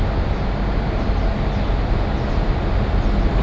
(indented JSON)
{
  "title": "太麻里火車站, 台東縣 - At the train station platform",
  "date": "2018-03-16 09:17:00",
  "description": "At the train station platform, Train arrives at the station",
  "latitude": "22.62",
  "longitude": "121.00",
  "altitude": "59",
  "timezone": "Asia/Taipei"
}